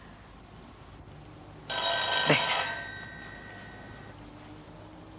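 A rotary-dial telephone's bell rings once, starting about two seconds in and dying away after a couple of seconds.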